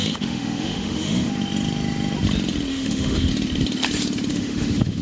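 CRRC-Pro GF50i 50cc single-cylinder two-stroke petrol engine of a large RC model plane running steadily with the plane on the ground, its pitch wavering slightly.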